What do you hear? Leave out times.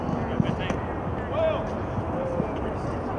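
Outdoor sports-field background.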